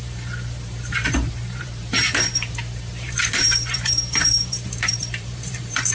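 Small bell on a cat's collar jingling in a handful of short bursts as the cat stands and paws at a closet door, mixed with light taps of its paws on the door. A faint steady hum lies underneath.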